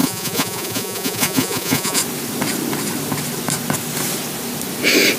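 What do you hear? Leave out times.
Pen writing on a sheet of paper: faint scratches and ticks of the tip as a word is lettered.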